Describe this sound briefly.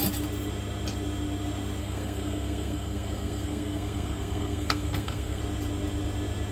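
Steady low hum of a sewing machine's running motor, not stitching.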